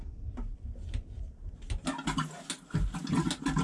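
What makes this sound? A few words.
water pump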